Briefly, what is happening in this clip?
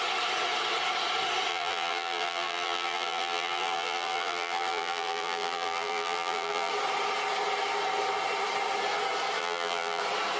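Steam locomotive hissing steadily at close range: an even, continuous rush of escaping steam with a few faint held tones in it and no exhaust beats.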